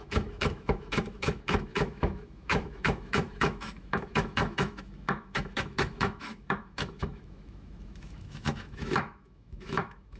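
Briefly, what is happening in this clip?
Kitchen knife slicing king oyster mushroom, Korean zucchini and onion on a wooden cutting board: sharp knocks of the blade on the board.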